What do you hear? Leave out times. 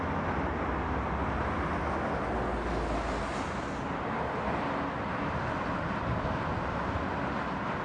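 Steady road traffic, cars passing close by on a multi-lane roadway.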